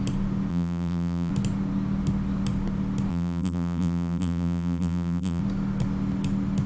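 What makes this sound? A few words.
computer mouse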